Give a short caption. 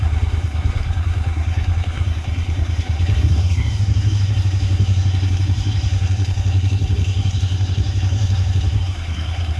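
Royal Enfield Interceptor 650's parallel-twin engine running at low speed on a slow ride.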